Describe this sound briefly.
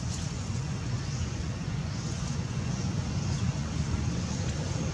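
Steady low rumble with an even hiss over it.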